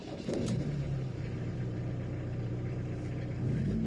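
Iveco Daily 35-8 van's diesel engine idling steadily, just after starting, through a freshly fabricated custom exhaust, heard from inside the cab. The revs rise briefly about half a second in, and the engine swells louder near the end.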